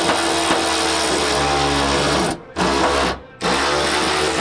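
Cordless power ratchet running steadily as it turns fasteners on a car's trunk lid. It cuts out briefly twice about two-thirds of the way through, then runs again.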